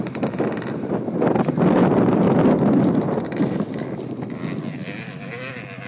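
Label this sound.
dirt bike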